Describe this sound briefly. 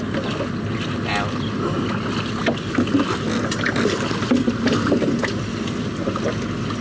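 River water slapping against a small wooden boat's hull among water hyacinth, with scattered knocks and rustles as the trap and a bamboo pole are handled among the plants.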